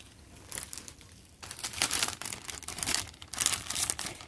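Clear plastic sleeve crinkling and rustling as a photo print is pulled out of it and handled. It starts about one and a half seconds in.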